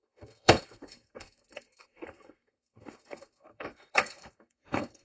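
Plastic clips of a Subaru Legacy's front bumper cover snapping loose as the bumper is pulled free by hand under the headlamp: a string of sharp plastic clicks and clacks, three of them much louder than the rest.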